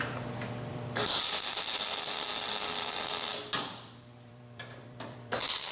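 MIG (wire-feed) welding arc crackling as the steel double-jaw strips are welded to a coil-spring trap's jaws. There are two welds of about two and a half seconds each: one starts about a second in, the other near the end. A low hum is heard between them.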